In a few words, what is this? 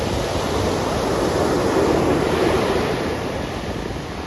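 ocean waves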